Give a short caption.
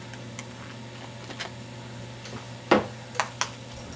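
Hand die stock turning a 14x1 mm left-hand thread die on a steel rifle barrel's muzzle, cutting threads: irregular metallic clicks and ticks from the die and its handle, with a steady low hum underneath.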